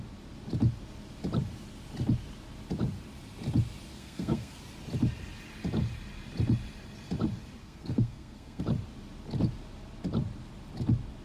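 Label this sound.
windshield wiper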